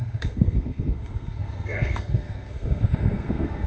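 Wind buffeting the microphone: a gusty, uneven low rumble, with a brief faint high note about halfway through.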